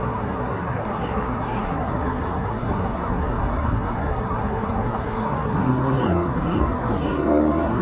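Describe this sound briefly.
Outdoor garden ambience.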